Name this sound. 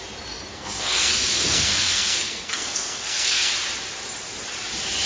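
compressed air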